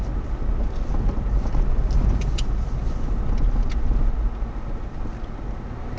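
A car driving over a rough dirt track, heard from inside the cabin: a steady low rumble of engine and tyres, with a few faint clicks and rattles.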